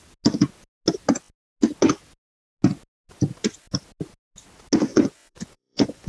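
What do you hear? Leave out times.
Computer keyboard being typed on.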